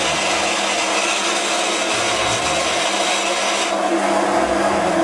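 Foreman TB1835 mini lathe running, its twist drill boring into the end of a spinning 304 stainless steel rod: a hissing cutting noise over the lathe's steady hum. The cutting noise eases about three and a half seconds in.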